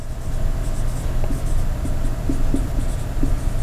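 Marker writing on a whiteboard in a run of short strokes, over a steady low hum.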